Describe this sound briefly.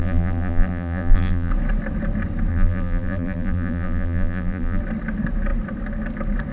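Wind buffeting the microphone of a camera riding on a moving bicycle, with a steady deep rumble of road noise and traffic.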